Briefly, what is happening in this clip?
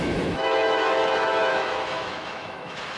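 A freight train rolling past with rumbling wheel noise.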